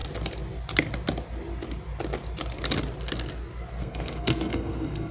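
Hard plastic interlocking toy pieces clicking and clattering against one another as they are handled and put back among other pieces in a bag. The clicks come irregularly, with the sharpest about half a second in and again around two and a half and four and a half seconds in.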